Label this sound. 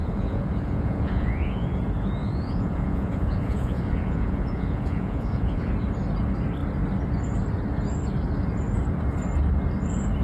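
birds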